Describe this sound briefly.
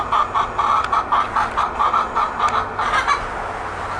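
A chicken clucking.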